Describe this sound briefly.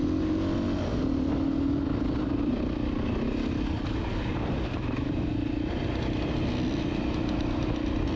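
Dirt bike engine running while riding, its pitch holding steady for long stretches.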